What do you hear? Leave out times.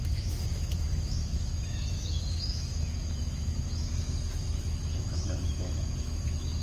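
Outdoor ambience: a steady high-pitched insect drone.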